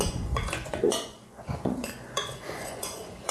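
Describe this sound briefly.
A spoon scraping and knocking against a glass bowl as bread is spooned out of it into a blender jar: irregular clinks and short scrapes.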